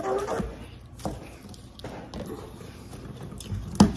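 Peanut butter jar spinning on a granite countertop, with a few light knocks on the stone and a sharp knock at the end as a hand stops it.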